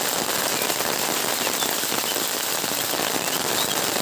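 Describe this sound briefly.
Heavy rain falling steadily, a dense patter of drops on standing water and grass.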